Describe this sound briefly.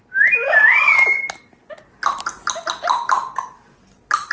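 Amazon parrot whistling.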